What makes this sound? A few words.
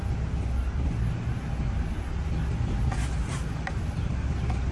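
clicks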